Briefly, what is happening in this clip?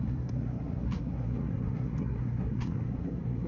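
Subaru WRX STI's turbocharged flat-four boxer engine idling with a steady, fast-pulsing low rumble.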